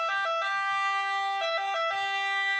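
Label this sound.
ambulance siren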